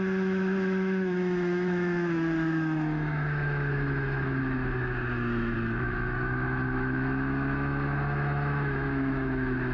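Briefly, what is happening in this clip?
Onboard sound of a small youth racing motorcycle's engine at race pace.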